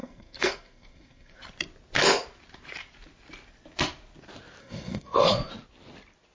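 Playing cards slapped down on a small wooden table in a fast card game: four sharp slaps spread over several seconds, the loudest about two seconds in, then a longer, softer sound near the end.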